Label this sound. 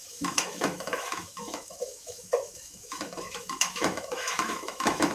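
stirring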